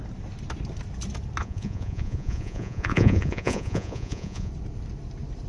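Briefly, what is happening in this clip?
Lifted Subaru wagon crawling along a rutted mud trail, heard from inside the cabin: a steady low rumble of engine and drivetrain, with a few louder bumps as the car lurches through ruts.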